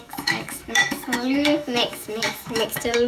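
Metal spoon stirring liquid jelly mix in a glass measuring jug, clinking and scraping against the glass, with wavering pitched squeaks in the second half.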